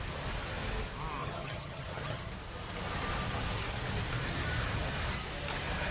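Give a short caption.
Steady city street traffic rumble, with a few faint voices of people nearby.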